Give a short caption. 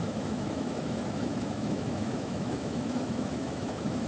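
Small waterfall pouring into a shallow rocky pool: a steady rush of falling water.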